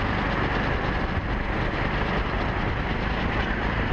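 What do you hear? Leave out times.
Racing kart's engine running under load at speed, heard from a camera mounted on the kart, as a loud, steady, dense noise with little change.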